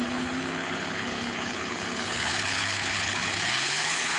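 Drag race car engines running at the starting line, holding steady, with one engine's pitch rising near the end as it is revved up.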